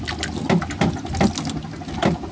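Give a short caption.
Water lapping and trickling against the hull of a small outrigger fishing boat, with many irregular small clicks and knocks.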